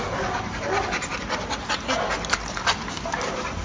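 A bully-breed puppy panting.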